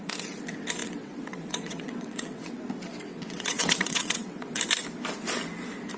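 Hands working the parts of a Keihin Sudco-replica motorcycle carburetor apart to get at the float: scattered light metallic clicks and clinks, busiest about three to four and a half seconds in.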